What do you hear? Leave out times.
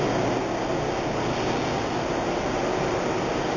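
Six-color screen printing press running: a steady, loud machine noise with a low hum.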